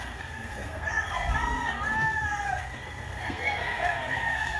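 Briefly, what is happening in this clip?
Several gamecocks crowing, one call after another with some overlapping.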